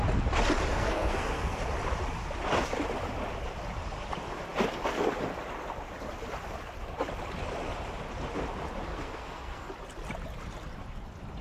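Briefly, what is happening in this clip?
Wind buffeting the microphone over choppy sea water lapping and splashing against wooden pilings, with a few sharper slaps now and then.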